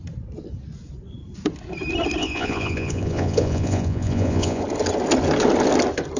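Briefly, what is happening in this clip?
Plastic toy garbage trucks being handled: scattered clicks and knocks.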